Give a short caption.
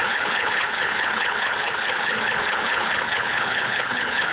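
Rich & Royal portable mini electric sewing machine running steadily under its foot pedal, stitching through cotton cloth: an even, fast motor-and-needle whir that doesn't let up.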